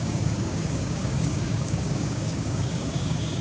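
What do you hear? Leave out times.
Steady rushing noise with a low, even hum, typical of a motor vehicle running nearby.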